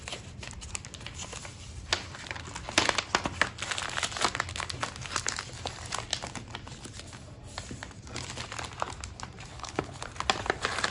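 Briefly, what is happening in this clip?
Sheet of printed wrapping paper crinkling and rustling as it is folded by hand around a small package, with irregular crackles throughout.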